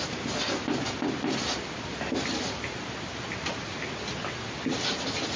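Marker pen writing on a whiteboard: faint short strokes at uneven spacing, a few louder ones about a second in and again near the end.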